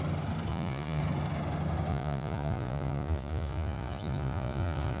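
Massey Ferguson 375 tractor's diesel engine running steadily close by, a constant low hum under a rough mechanical noise.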